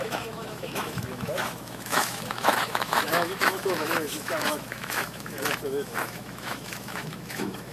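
Indistinct voices talking off-mic, with footsteps and scuffs on dry dirt.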